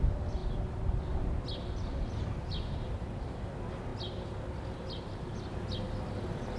Αντίκα, Ξάνθη, Ελλάδα - Metropolitan Square/ Πλατεία Μητρόπολης- 13:45
Light traffic, birds singing, person talking distant.
Περιφερειακή Ενότητα Ξάνθης, Περιφέρεια Ανατολικής Μακεδονίας και Θράκης, Αποκεντρωμένη Διοίκηση Μακεδονίας - Θράκης, 12 May 2020, 13:45